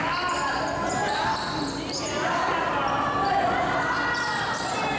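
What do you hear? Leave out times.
Basketball being dribbled and bouncing on a gymnasium floor during a game, under a continuous babble of many voices from players and spectators, echoing in a large hall.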